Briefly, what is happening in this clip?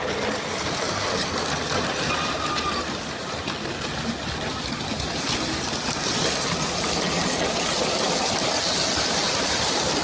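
G scale model train running on its track, a steady mechanical whir and rattle of motor and wheels.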